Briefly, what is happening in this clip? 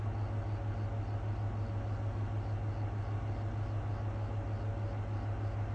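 Container freight wagons rolling slowly past during shunting, over a steady low drone from the diesel shunting locomotive's engine.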